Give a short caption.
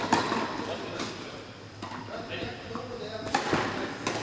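Tennis rally on an indoor court.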